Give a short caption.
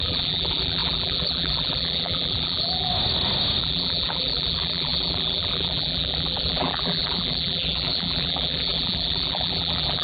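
Steady, faint chirring of insects, with a few soft knocks here and there.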